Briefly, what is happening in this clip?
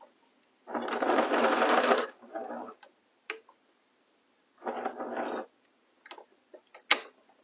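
Home electric sewing machine stitching a seam in three runs.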